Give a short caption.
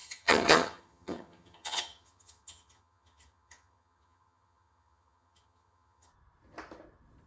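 Irregular clinks and knocks of hand tools and metal parts being worked in a car's engine bay.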